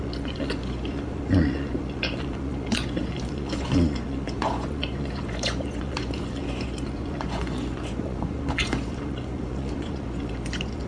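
Close-up chewing and mouth sounds of a person eating a soft forkful of food, with scattered small clicks and a few louder smacks, over a steady low hum.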